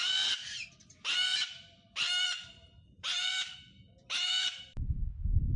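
Sulphur-crested cockatoo screeching: five harsh screeches about a second apart. A low rumbling noise follows in the last second.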